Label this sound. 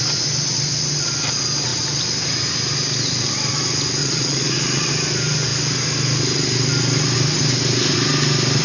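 insects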